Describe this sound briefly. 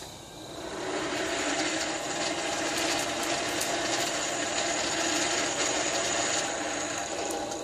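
Champion 400 hand-crank forge blower being cranked, its gears and fan whirring steadily as it forces air into a newly lit coal fire.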